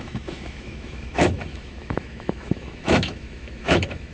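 Power door lock actuators of a 2010 Ford F-150 clunking as the lock switch is worked: three short clunks, the first about one and a half seconds in and the last two close together near the end, with lighter clicks in between. It is a test of whether a newly installed Dorman 937-677 rear door lock actuator now works.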